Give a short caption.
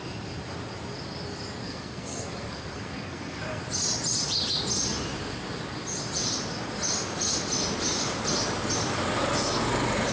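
Small birds chirping in sharp, repeated high notes, with a few short descending calls later on, over a steady high insect whine.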